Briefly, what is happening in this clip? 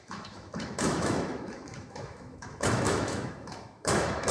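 Unarmed drill team stomping and clapping in unison on a gym floor.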